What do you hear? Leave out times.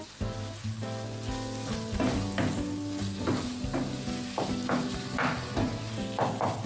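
Minced chicken and beef sizzling in a tomato and onion mixture in a nonstick frying pan as a wooden spoon stirs and breaks up the meat.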